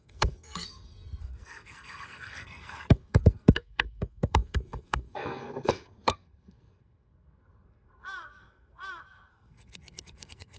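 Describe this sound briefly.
A run of sharp knife chops, taps and scrapes on a wooden cutting board, some in quick rhythmic series.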